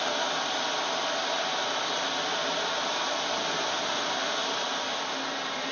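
Steady, loud rushing machinery noise of an offshore oil platform's wellhead deck, an even hiss with faint steady hums in it, dropping out for an instant just before the end.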